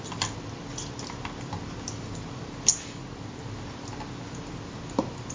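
Small screwdriver clicking and tapping against the front screws and metal body of a Kodak Retina IIIS camera as the front plate is screwed down: scattered light ticks, with one sharp click about two and a half seconds in and another near the end.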